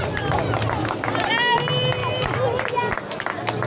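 Scattered hand clapping from a small outdoor crowd, with a few voices calling out over it.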